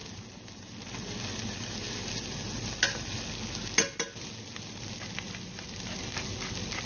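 Butter with chopped garlic and onion sizzling steadily in a stainless steel frying pan around a browned chicken roll as a spoon bastes and stirs it. Two sharp clinks of the spoon on the pan, about two and a half and three and a half seconds in.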